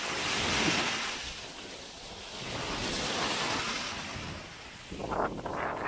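Small sea waves washing up a beach at the water's edge, surging in and drawing back in slow swells, with a closer wave breaking and foaming near the end.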